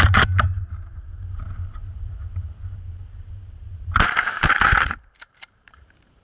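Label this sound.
shotgun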